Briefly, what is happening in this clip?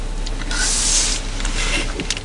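Two brief rustling hisses.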